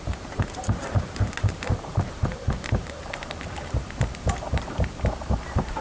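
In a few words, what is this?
dough patting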